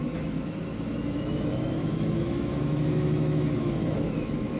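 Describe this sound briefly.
MAN 18.240 bus engine and automatic gearbox heard from inside the saloon, accelerating.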